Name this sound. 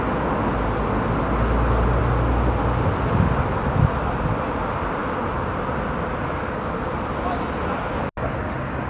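traffic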